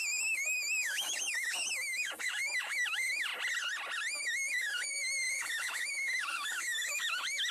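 A handheld rotary tool with a small wheel whining at high speed against rusty metal, its pitch wavering and dipping again and again as it is pressed into the work while stripping rust from the floor pan and frame rail.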